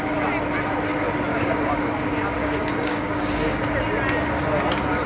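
Indistinct talking over background chatter, with a steady low hum underneath.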